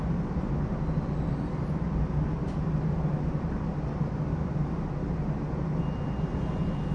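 New Orleans Canal Street streetcar running along its track: a steady low rumble and hum, with a thin high whine coming in near the end.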